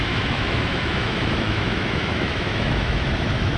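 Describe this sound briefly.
Paramotor engine and propeller running steadily in flight, mixed with wind hiss.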